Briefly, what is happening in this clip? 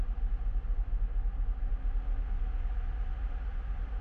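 Steady, loud rumble on the open deck of a large passenger ship under way: wind buffeting the microphone over the constant noise of the ship's engines and machinery.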